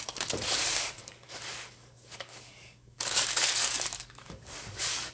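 Baking paper crinkling and rustling in a few bursts as hands roll a hot sponge cake up in it and twist the paper ends closed.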